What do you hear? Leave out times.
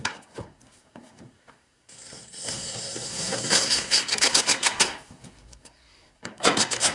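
Irregular clicks, knocks and clatter of a hard plastic drawer cabinet and its drawers being handled.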